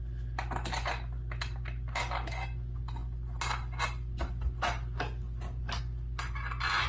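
Irregular light clicks and taps of small M6 bolts being handled and started by hand into a metal desk frame, over a steady low hum.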